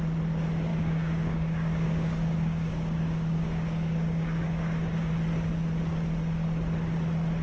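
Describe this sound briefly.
Honda CB300F single-cylinder engine running steadily at cruising speed.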